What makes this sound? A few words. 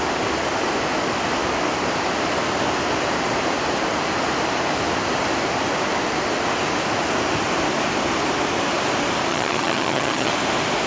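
river rapids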